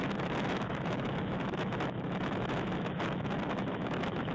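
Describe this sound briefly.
A motorcycle running at road speed, heard through loud, steady wind noise buffeting the microphone of a camera mounted on the moving bike.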